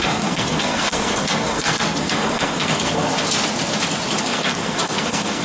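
Rain falling: a steady hiss with scattered sharp drop ticks, one louder drop near the end.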